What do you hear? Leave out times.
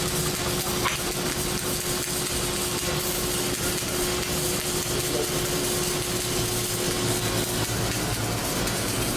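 Welding machine running with a steady hum over an even hiss.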